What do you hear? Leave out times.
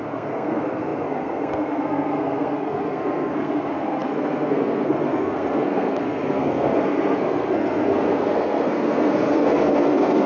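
Madrid Metro 8400-series electric train running through an underground station without stopping: its rumble builds as it comes out of the tunnel and is loudest while the cars pass the platform.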